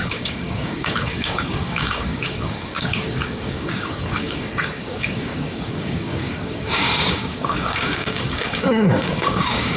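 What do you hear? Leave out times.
A person chewing a bite of a crispy rice marshmallow bar, with faint, irregular small crunches of the puffed rice throughout.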